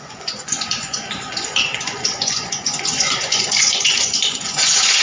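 A batter-coated Malabar spinach leaf fritter frying in hot oil in a steel wok: a crackling sizzle with many small pops that slowly grows. Near the end it surges into a loud, dense sizzle as the fritter is turned over with a spatula.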